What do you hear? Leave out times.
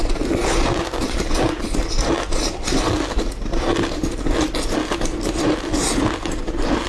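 Frozen matcha ice being bitten and chewed: a steady, unbroken run of crunching and crackling.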